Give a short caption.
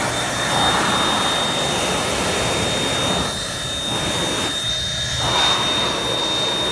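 High-speed electric hand dryer switching on with a sudden blast and blowing loudly, with a thin whine that rises quickly to a steady high pitch.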